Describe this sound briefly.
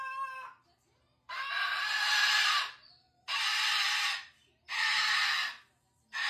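Moluccan cockatoo screaming.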